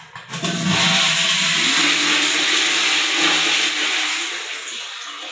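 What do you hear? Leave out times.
Wall-hung toilet flushed from a concealed cistern's push-button plate.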